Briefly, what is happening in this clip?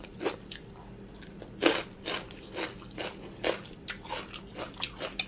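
Close-miked eating sounds: irregular crunching bites and wet chewing of papaya salad with raw shrimp and raw round Thai eggplant, with a few louder crunches.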